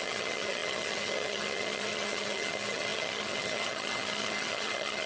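Magic Bullet blender motor running steadily under load, blending strawberries, ice cream and milk into a thick milkshake, with a steady hum and a thin high whine over the churning.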